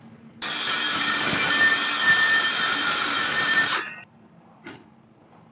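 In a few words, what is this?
power tool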